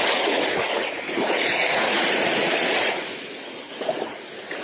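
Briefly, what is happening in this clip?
Surf of big sea waves breaking and washing up a sandy beach.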